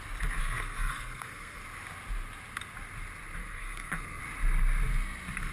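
Can-Am ATV engines idling: a low, uneven rumble with a few faint clicks and a brief swell about four and a half seconds in.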